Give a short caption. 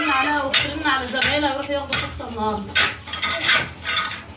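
A metal hoe scraping and knocking across a dirt coop floor in repeated strokes, with birds calling over it.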